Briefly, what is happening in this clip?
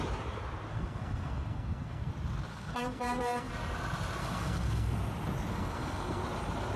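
Dual air horns on passing Kenworth dump trucks sounding short double blasts.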